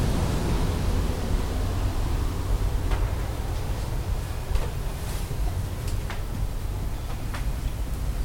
Talmastraat, Amsterdam, Nederland - Parkieten/ Parakeets
(description in English below)
Deze wijk zit zomers vol parkieten. Ze zitten in de bomen en bewegen zich in een grote groep van de ene naar de andere boom. De straat wordt een soort landingsbaan waarop de parkieten in een razend tempo opstijgen en voorbij zoeven.
In the summer this neighbourhood is full of parakeets. They sit in the trees and move in large groups from one tree to another. This street is used as a runway in which the parakeets pace off in high speed.
Amsterdam, The Netherlands, 20 September, 15:00